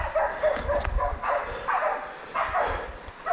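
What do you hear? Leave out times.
Pig-hunting bay dogs barking in a steady string of short barks, baying a wild pig they have brought to bay.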